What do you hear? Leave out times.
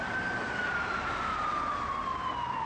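Fire truck siren on a tiller ladder truck, wailing in repeated cycles.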